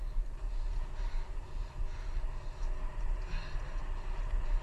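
Wind buffeting a GoPro's microphone on a moving bicycle, a heavy rumble that rises and falls without a break.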